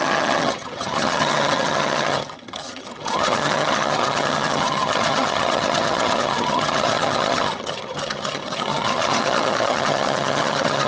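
Computerized sewing machine stitching at speed, a fast, even run of needle strokes as it top-stitches fabric alongside a zipper. It eases off briefly about half a second in and again around two and a half seconds in, then runs on steadily.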